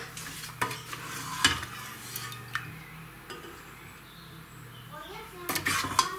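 Ceramic bowls and metal spoons clinking and knocking as the bowls are picked up and set down on a wooden counter: a few separate knocks in the first three seconds, then a quick cluster of clatter near the end, over a low steady hum.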